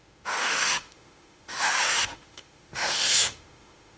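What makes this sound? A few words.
knife cutting paper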